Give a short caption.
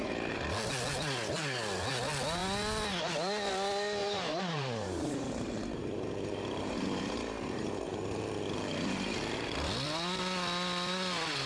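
Two-stroke gas chainsaw carving into a wooden log.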